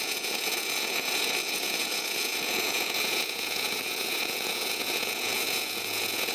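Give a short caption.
Gasless MIG welding with self-shielded flux-cored wire: a continuous crackling arc that runs without a break while a fillet weld is laid in the flat position. The arc is stable but throws a lot of spatter, and the welder is on straight polarity.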